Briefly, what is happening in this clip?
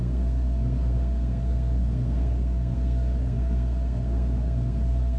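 Cabin drone of a Bombardier Dash 8-Q200's Pratt & Whitney Canada PW123 turboprop engines and propellers in climb, heard next to the engine.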